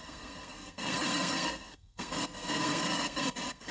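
FM radio static hiss from an aftermarket car stereo head unit tuned to an empty frequency, 87.5 MHz, with no station, playing through the car speakers as the volume is stepped up. The hiss comes in loud about a second in, cuts out briefly just after two seconds, then returns with short breaks near the end.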